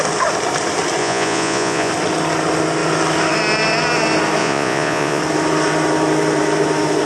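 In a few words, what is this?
motorboat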